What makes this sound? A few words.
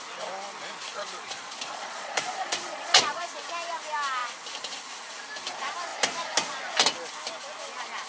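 wok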